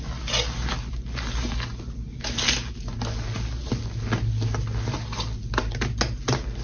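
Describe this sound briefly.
Hands squeezing and kneading a thick, fluffy paste of scouring powder, powdered detergent and boiled bar soap in a stainless steel bowl: irregular squishing and crackling.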